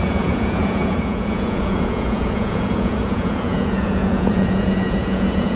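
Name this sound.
mechanical drone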